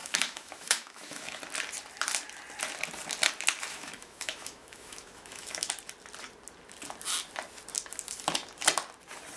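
Clear plastic packing tape being peeled and torn off a cardboard box by hand, crinkling and crackling in a run of irregular sharp bursts that are loudest near the end.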